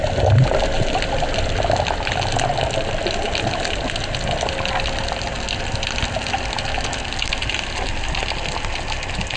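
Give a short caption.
Underwater ambience picked up by a diver's camera: a steady wash of water noise with scattered sharp clicks and crackles.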